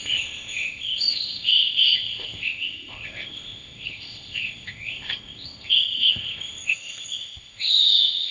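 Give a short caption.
Caged lovebirds chattering in rapid, high-pitched chirps and squeaks.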